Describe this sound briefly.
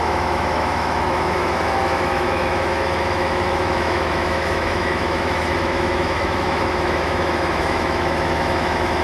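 1974 Champion road grader's old Detroit Diesel two-stroke engine running steadily as the grader drives, heard from the cab.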